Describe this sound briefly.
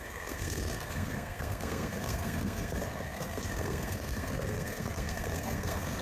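Electric hand mixer running, its beaters working egg into creamed butter and sugar and clattering in a stainless steel bowl.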